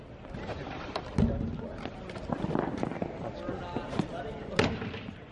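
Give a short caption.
Hard rubber lacrosse balls striking the rink boards and the goalie's pads and stick during a shooting drill.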